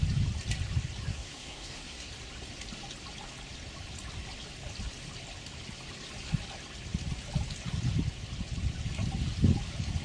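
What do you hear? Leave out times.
Water trickling steadily into a waterhole.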